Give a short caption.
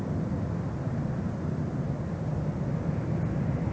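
Jet noise from a B-1B Lancer's four F101 turbofan engines at takeoff power, a deep steady rumble that grows louder as the bomber lifts off and climbs toward the listener.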